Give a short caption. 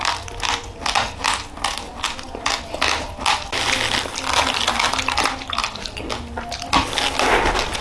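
A person chewing a mouthful of uncooked rice.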